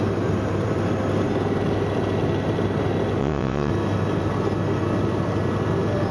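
Steady drone of a tour helicopter's turbine engine and rotor heard from inside the cabin: a constant low hum with a thin high whine held over it.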